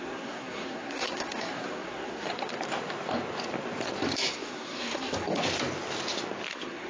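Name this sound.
keyboard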